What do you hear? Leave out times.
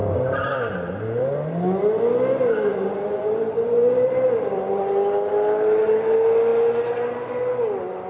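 2022 Chevrolet Corvette C8 Z06's flat-plane-crank V8 accelerating hard.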